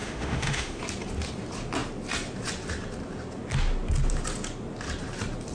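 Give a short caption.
Rigid plastic card holders and top loaders clicking and knocking against each other as a stack of cards is handled and sorted.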